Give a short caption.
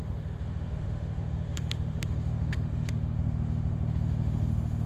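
A 2016 BMW M3's twin-turbo inline-six idles through its quad exhaust with a steady low rumble and no revving.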